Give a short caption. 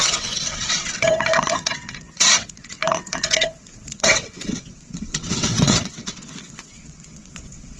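Irregular clinks and clatters of hard objects being handled: a dozen or so separate knocks, a few of them ringing briefly.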